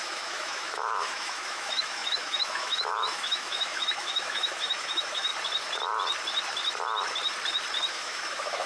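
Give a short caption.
Frogs calling.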